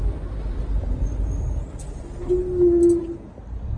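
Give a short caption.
Low engine rumble of a Mercedes-Benz city minibus driving slowly past close alongside, heard from inside a car; it swells and eases off.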